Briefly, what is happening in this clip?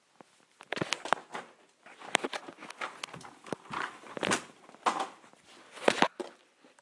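Handling noise from a phone being moved about and covered.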